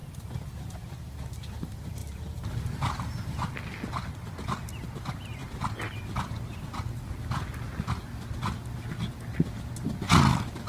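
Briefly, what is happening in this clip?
Hoofbeats of a Thoroughbred mare trotting on sand arena footing.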